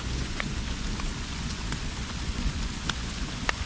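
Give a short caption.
Steady rain falling.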